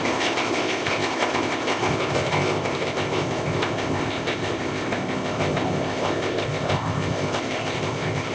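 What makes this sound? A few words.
roller coaster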